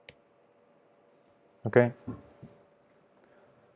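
A single faint click from working a computer, about a quarter of a second in. A man then asks a short "ok?" about two seconds in, over a faint steady room hum.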